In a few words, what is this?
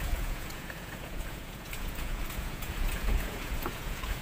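ambience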